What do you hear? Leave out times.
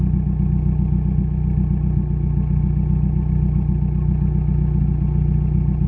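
2015 Subaru WRX's turbocharged FA20 flat-four, with a catless J-pipe and single-wall axle-back exhaust, idling steadily at a stop, heard close to the exhaust tip.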